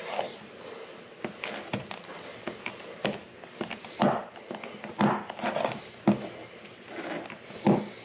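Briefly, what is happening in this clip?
Hand-lever grease gun being pumped into a CV joint.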